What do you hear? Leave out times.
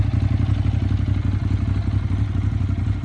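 Ducati Monster 821's 821 cc L-twin engine idling on its standard exhaust, with a lumpy, steady note.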